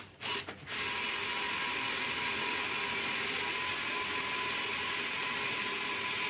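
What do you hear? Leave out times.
Cordless hand drill boring into a ceramic-tiled wall: two brief starts.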